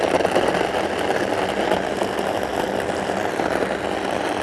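Electric hand blender running in its chopper bowl, blending a creamy liquid salad dressing. It starts abruptly and runs steadily.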